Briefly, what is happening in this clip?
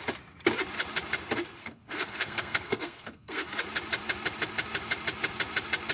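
A motorcycle's electric starter cranks in about half a dozen short, fast-ticking attempts. The engine catches briefly and dies, is cranked again.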